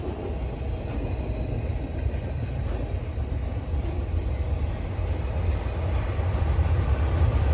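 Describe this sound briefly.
Union Pacific double-stack intermodal container train rolling past.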